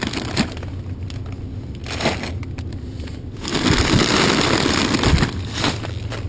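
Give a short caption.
A thin plastic grocery bag and the crinkly snack-size chip bags inside it rustling and crackling as handfuls of bags are pulled out, in several bursts with short pauses between.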